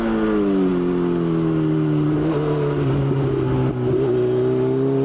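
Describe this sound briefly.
BMW S1000XR's inline-four engine under way, the revs climbing and falling several times as the throttle is opened and closed.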